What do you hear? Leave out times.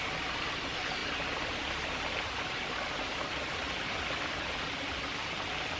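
Steady, even rushing noise of outdoor forest ambience, with no distinct events.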